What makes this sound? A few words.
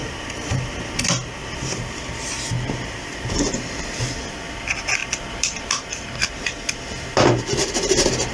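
computer mouse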